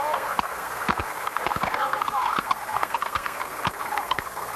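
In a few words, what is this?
cockpit voice recorder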